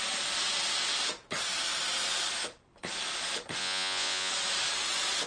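Tefal Express Anti Calc steam generator iron puffing out steam in vertical-steaming mode: a loud, noisy hiss in four bursts, broken by short pauses about one and a half, two and a half and three and a half seconds in.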